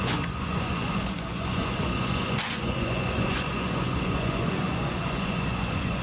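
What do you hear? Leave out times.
Drill rifles of a precision drill team being spun, slapped and caught.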